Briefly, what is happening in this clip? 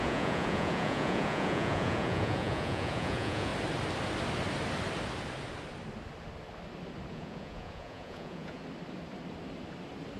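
River water pouring over a low concrete weir.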